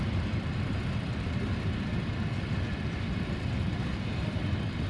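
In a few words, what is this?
freight train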